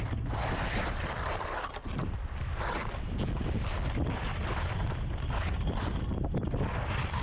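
Skis scraping across hard, icy snow through a series of turns, the scrape swelling and fading again and again, over a steady low rumble of wind on the camera microphone.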